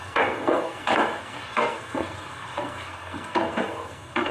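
Wooden spatula stirring marinated pork in a frying pan, scraping the pan about twice a second, over the steady sizzle of the pork frying in oil.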